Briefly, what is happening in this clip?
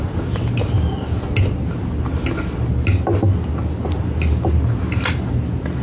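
Close-up eating sounds: chewing and wet mouth smacks of spaghetti being eaten, with scattered sharp clicks of a fork and glass against the plate.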